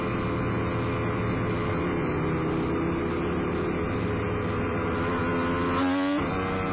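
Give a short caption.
Kawasaki KH500 two-stroke triple running hard.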